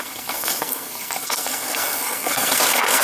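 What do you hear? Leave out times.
A mountain bike rolling past on a dirt trail: tyres crunching over dirt and small stones, with scattered clicks.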